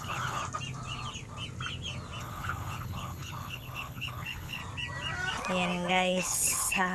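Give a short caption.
Chickens clucking and calling.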